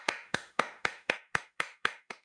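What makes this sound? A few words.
hand clapping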